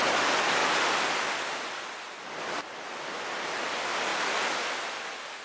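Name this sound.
ocean waves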